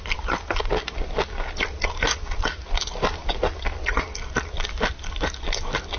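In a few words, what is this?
chewing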